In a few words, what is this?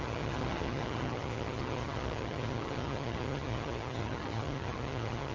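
noise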